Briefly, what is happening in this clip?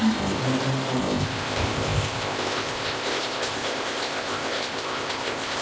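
Steady, loud hiss of rain-like noise.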